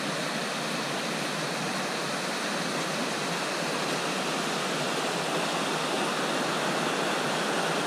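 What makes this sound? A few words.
rushing water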